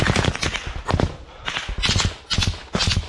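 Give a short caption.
Rifle fire in a trench battle.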